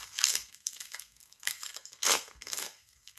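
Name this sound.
card pack wrapper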